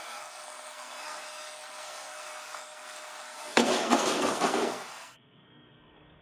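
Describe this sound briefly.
3D-printed Su-X RC model jet dropped from 20 cm onto a table in a landing-gear drop test.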